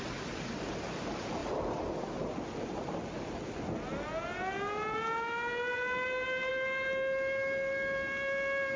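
A rushing, rumbling noise, then about four seconds in a siren starts wailing, rising in pitch over a couple of seconds and then holding steady.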